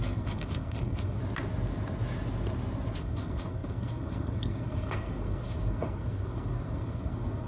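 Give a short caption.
Scrubbing and scraping as a freshly soldered iPhone X logic board is cleaned.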